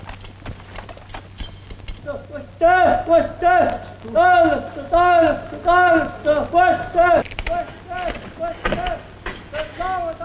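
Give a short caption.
Men's voices chanting in the distance.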